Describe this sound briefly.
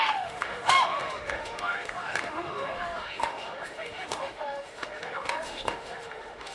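Pickleball paddles striking the hard plastic ball during a rally: sharp pops at irregular intervals.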